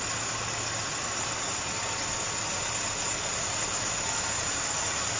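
Steady rushing noise of travel along a road, wind and tyres on the move, with an even high hiss over it.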